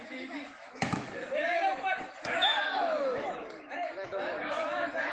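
Two sharp smacks of a volleyball being struck, about a second and a half apart, amid loud shouting voices.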